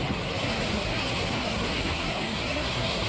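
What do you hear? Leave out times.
Large ocean waves breaking and whitewater washing over rocks: a loud, steady rush of surf.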